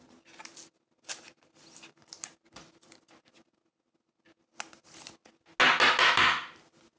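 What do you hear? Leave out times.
Trading cards and their plastic sleeves being handled on a table: scattered light clicks and soft rustles.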